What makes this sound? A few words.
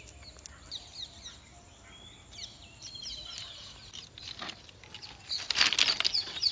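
bird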